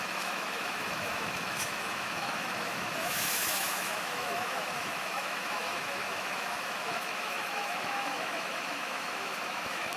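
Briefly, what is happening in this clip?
Fire trucks idling steadily, with faint voices.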